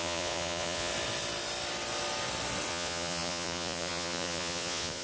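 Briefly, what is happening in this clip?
Abrasive cut-off saw running, its disc grinding through steel angle iron.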